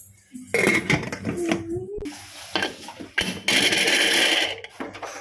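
Metal pots and utensils clanking, clinking and scraping in a series of knocks that start about half a second in.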